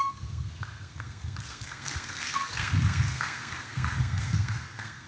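Handling noise from a handheld microphone as it changes hands: irregular low thumps and rustling, with a few light clicks and a brief faint tone near the start.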